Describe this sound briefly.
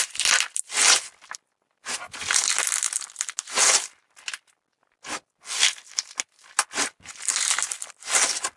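Purple glitter-and-sequin slime (S.slime's 'NEW Leopard Bijou') being squeezed, folded and pressed by hand, giving bursts of sticky clicking and crackling with short pauses between.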